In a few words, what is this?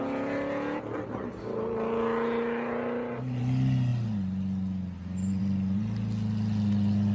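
motor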